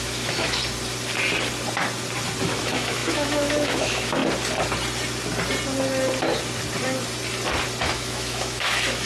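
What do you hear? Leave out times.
Kitchen knife slicing sweet peppers on a countertop, with irregular knocks and clicks of the blade and of containers being handled.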